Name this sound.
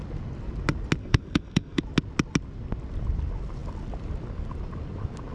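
ladle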